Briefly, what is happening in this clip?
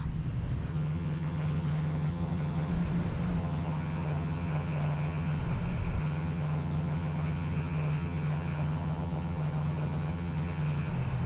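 Airflow buffeting the microphone of a pole-mounted action camera during tandem paraglider flight: a loud, steady rumbling wind noise.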